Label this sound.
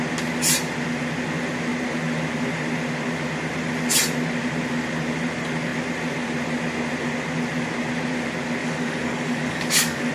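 kicks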